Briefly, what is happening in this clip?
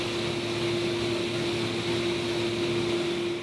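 Sliding table saw running with a steady hum and hiss as its blade cuts through an end-grain hardwood cutting board.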